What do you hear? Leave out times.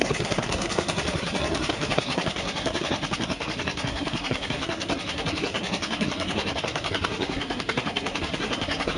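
Helicopter noise heard from inside the cabin: the engine and rotor run steadily with a fast, even chop.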